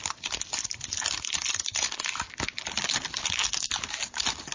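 Crinkly plastic wrap on a LOL Surprise doll ball being picked at and peeled off by fingernails: a dense, continuous run of crackles and small tearing sounds.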